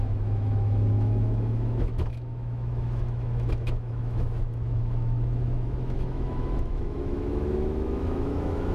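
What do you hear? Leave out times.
1965 Jaguar E-Type's straight-six running through a new straight-through Bell sport muffler, heard from inside the cabin while driving.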